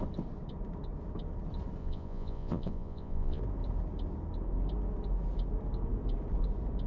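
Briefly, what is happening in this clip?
Car driving slowly on city streets, heard from inside the cabin: a steady low engine and road rumble.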